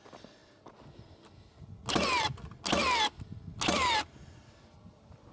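Milwaukee nail gun firing three times, about a second apart, each shot a sharp bang followed by a brief whir.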